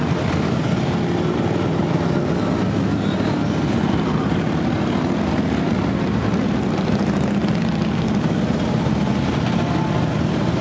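A long procession of motorcycles, mostly Harley-Davidson V-twin touring bikes, riding past at low speed in an unbroken stream: a loud, steady, deep engine rumble from many bikes at once.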